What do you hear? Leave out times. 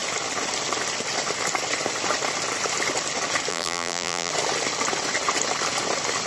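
Steady bubbling, rushing water noise with no breaks.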